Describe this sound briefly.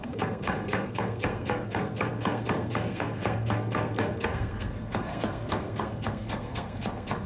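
A kitchen knife chopping fresh parsley on a plastic cutting board.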